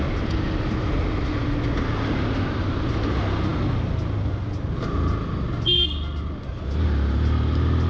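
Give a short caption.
Motorcycle engine running under the rider in traffic, its pitch climbing and dropping in steps as it accelerates and shifts gears.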